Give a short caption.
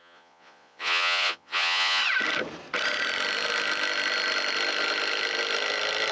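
Ryobi 18-volt cordless drill driving a 4½-inch star-drive wood screw into a treated 4x4 without a pilot hole. Two short bursts come first.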